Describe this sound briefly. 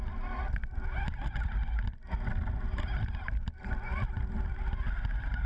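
Radio-controlled truck running, heard from a camera mounted on it: a steady low rumble with its motor and gears whining and wavering in pitch, cut by several brief drops in level.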